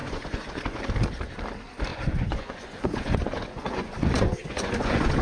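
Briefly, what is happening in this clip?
Mountain bike descending a rough dirt singletrack at speed: tyres rumbling over dirt, roots and rock, with irregular thumps and rattles from the bike as it hits bumps.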